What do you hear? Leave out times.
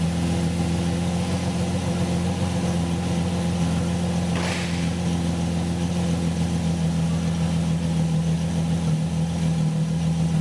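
Ferrari F12 Berlinetta's 6.3-litre V12 running through an Fi Exhaust catless, valved exhaust with the valves closed.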